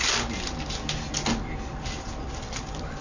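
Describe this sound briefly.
Plastic shrink wrap being torn and crinkled off a trading-card box, in crackling bursts.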